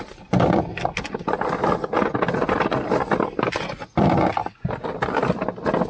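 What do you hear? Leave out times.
Hard bone-shaped dog biscuits clattering and scraping in a plastic storage box as a hand rummages through them and picks some out, in irregular bursts with sharp clicks.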